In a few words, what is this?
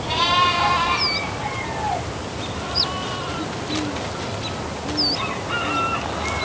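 livestock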